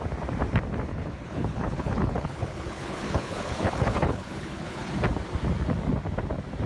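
Wind buffeting the microphone in irregular gusts on a moving ferry's open deck, over the rush of the sea.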